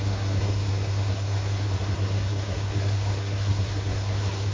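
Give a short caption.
A steady low hum runs throughout, with a few faint light taps from a stainless mesh strainer as flour is sifted through it into a glass bowl.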